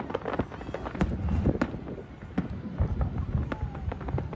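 Aerial fireworks bursting overhead: many sharp, irregular cracks and pops over a continuous low rumble.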